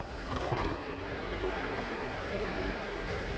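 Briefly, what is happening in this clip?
A heavy vehicle's engine running, its pitch wavering up and down, with scattered knocks and clatter.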